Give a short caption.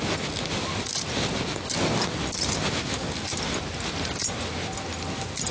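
Fresh sweet corn kernels being stripped off the cob by hand, with scattered small clicks and taps as kernels drop into a clay bowl.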